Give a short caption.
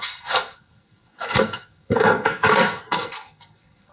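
Kitchen handling noises: a disposable aluminium foil pan knocking and crinkling as corn tortillas are laid into it, in a run of short clatters with gaps between.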